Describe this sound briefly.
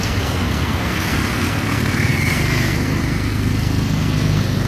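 A motor vehicle's engine running steadily, a low hum under a haze of road noise.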